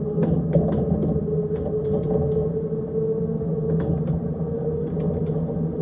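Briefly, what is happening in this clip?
Electric tram running along its track: a steady rumble and motor hum.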